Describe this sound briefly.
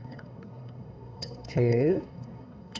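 Light clinks and ticks of a glass oil bottle and a metal measuring spoon as olive oil is poured out spoon by spoon over a steel bowl.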